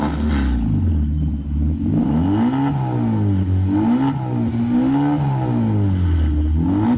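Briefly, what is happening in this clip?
A Hyundai Sonata's 2.5-litre four-cylinder engine is revved repeatedly through an exhaust with the resonator removed and a vacuum-operated valve fitted.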